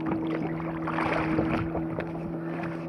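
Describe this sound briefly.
Jet ski engine idling with a steady low hum, over rushing wind and water noise.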